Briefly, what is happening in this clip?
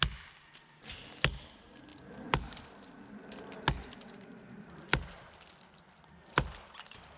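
Axe chopping into a standing tree trunk.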